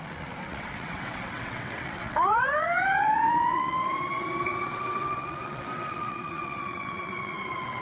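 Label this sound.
siren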